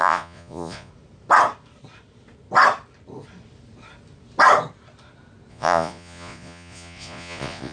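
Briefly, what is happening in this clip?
A small dog barking over and over at a remote-control toy car.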